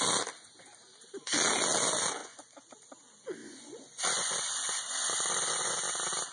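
Shop-made compressed-air pellet gun, an air-hose blow gun fed from a bottle of small pellets, firing in bursts of loud air hiss with a fast crackle running through it. Two short bursts of under a second each come first, then a longer one of about two seconds.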